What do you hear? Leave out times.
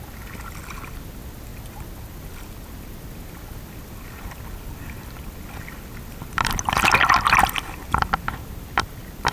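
Choppy surface water splashing and lapping against a camera held at the waterline, mostly faint and muffled.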